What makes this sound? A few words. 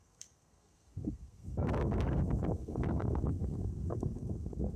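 rustling foliage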